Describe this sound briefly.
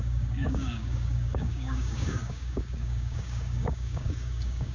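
Motor yacht's inboard engine running steadily at cruise, a continuous low drone, with wind on the microphone and scattered short knocks.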